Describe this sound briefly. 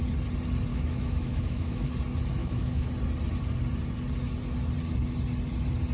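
Bus engine and road noise heard from inside the moving bus: a steady low rumble.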